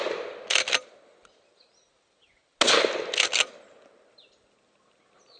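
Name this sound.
shotgun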